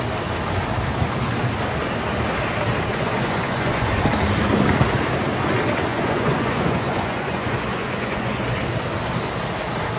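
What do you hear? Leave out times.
Several toy trains running on a model-railroad layout: a steady rushing clatter of metal wheels rolling on metal track with motor hum.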